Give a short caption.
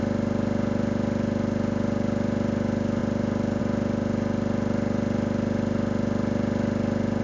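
Hatlapa V150 reciprocating marine air compressor running steadily with a rapid, even piston beat and a pitched running note, its gauges showing it building pressure.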